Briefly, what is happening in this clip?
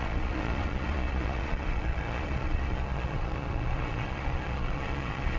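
Yamaha YBR125's single-cylinder four-stroke engine running while riding through city traffic.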